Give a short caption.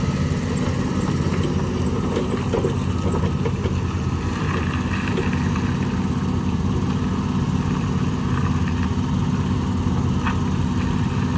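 Hyster forklift's engine running steadily as it is driven about, with a few brief clicks.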